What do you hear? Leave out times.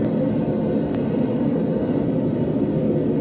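Gas burner of a home-made metal-melting furnace running with a steady rushing roar. A few light metal clicks and clinks from the skimming and stirring tool sound over it.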